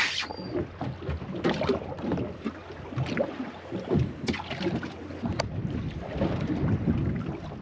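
Wind buffeting the microphone on an open boat, with scattered knocks and rattles from handling gear and a hatch on the deck. A short loud rush of noise comes right at the start, and a single sharp click about five and a half seconds in.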